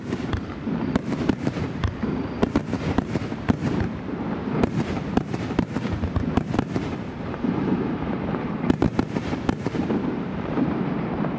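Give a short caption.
A festival display of aerial firework shells by Nomura Fireworks going off in a dense, rapid barrage, with many sharp bangs and crackles in quick succession.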